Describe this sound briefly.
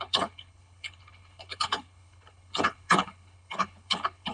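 Computer keyboard typing: faint, irregular clusters of keystroke clicks over a steady low hum.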